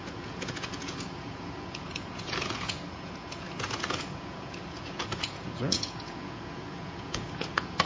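Utility knife slitting the plastic shrink wrap on a cardboard firework cake, then fingers picking at and peeling the wrap: an irregular scatter of small clicks, scratches and crinkles.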